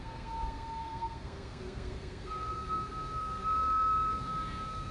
Yilan Station, Yilan City - In the square
In the square, in front of the station, Very hot weather, Traffic Sound